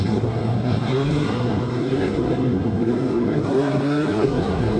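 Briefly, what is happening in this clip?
Truck engine revving up and down under hard throttle.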